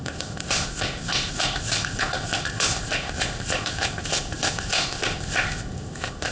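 A deck of tarot cards being shuffled by hand: a quick, uneven run of sharp card slaps and clicks, about four a second. It stops shortly before the end.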